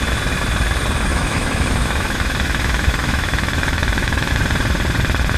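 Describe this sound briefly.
Helicopter in flight, heard from inside the cabin with the door open.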